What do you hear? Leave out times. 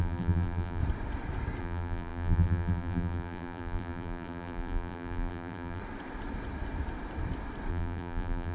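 Prego air fryer running, with the rapid, even ticking of its clockwork timer over a few steady tones from the unit.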